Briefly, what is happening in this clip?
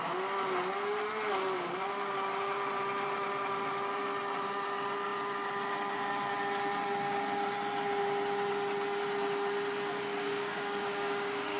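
Spolu high-speed industrial blender running, puréeing carrot pieces in water.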